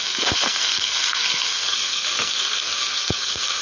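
Potato and cauliflower pieces sizzling in hot oil in an aluminium pressure cooker, being lightly sautéed: a steady hiss with scattered small crackles. A single sharp click sounds about a second in.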